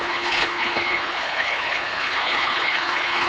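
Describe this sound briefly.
A machine running with a steady rushing noise and a faint hum.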